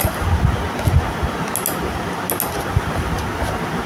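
Computer mouse clicking: four quick double clicks (press and release) spaced about a second apart, with a few faint low knocks in between.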